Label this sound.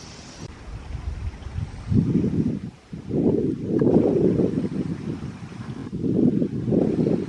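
insects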